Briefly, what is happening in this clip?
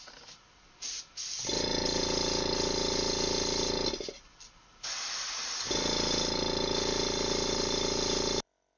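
Small airbrush-kit compressor running with a steady hum, with air hissing through the airbrush as it sprays a base coat onto a crankbait.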